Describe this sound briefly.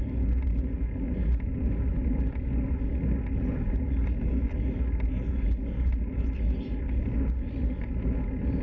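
Steady wind rumble on a bike-mounted action camera's microphone while riding a road bike, mixed with the hiss of tyres rolling on asphalt.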